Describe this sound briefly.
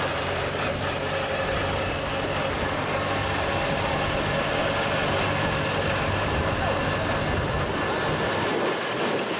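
Small red tractor's engine running steadily as it tows a wagon, over a steady rush of road and wind noise.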